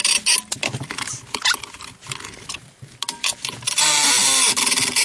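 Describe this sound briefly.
Cordless drill boring 11/32-inch holes through a welded sheet-metal bracket, to take 1/4-20 rivet nuts.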